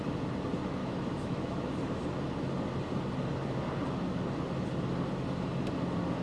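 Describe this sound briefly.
A vehicle runs steadily.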